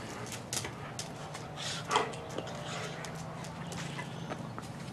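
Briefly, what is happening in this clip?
A dog moving about on a tiled floor: scattered light clicks and taps at irregular intervals, over a faint steady low hum.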